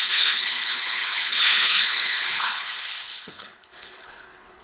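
Handheld rotary tool with a small cutoff wheel whining steadily and grinding into the metal can of a TO-3 power transistor to cut it open. The grinding is loudest about half a second in and again from about a second and a half to two seconds in. The tool then winds down over the next second or so, and a few faint clicks follow. The transistor is the power supply's main switching transistor, which has failed as a dead short between emitter and collector.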